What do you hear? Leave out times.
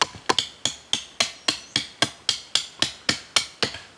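Large knife blade working green bamboo.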